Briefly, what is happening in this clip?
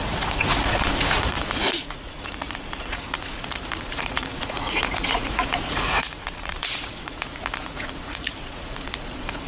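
Wooden spoon scraping and knocking against a wooden bowl while eating, giving many small scattered clicks.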